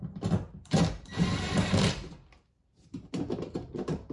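Cordless Ryobi driver tightening toggle bolts to pull a microwave mounting bracket tight against drywall. It runs in short irregular bursts, stops briefly about two and a half seconds in, then runs again as a quick train of clicks on the other bolt.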